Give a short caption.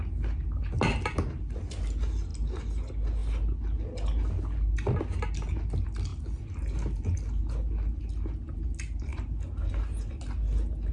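A person chewing and eating, with small wet mouth noises and irregular soft clicks.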